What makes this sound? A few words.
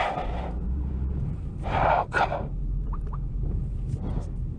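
pickup truck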